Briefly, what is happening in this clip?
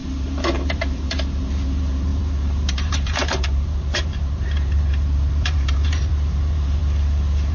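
A steady low motor hum that slowly grows louder.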